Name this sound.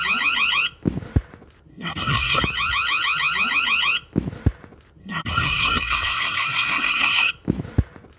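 doorbell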